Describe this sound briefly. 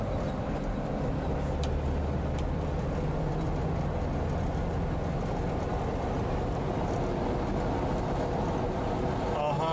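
Air-cooled flat-four engine of a 1977 Volkswagen campervan idling steadily, heard from inside the cab.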